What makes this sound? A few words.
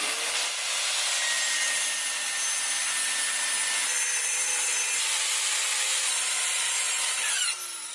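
power saw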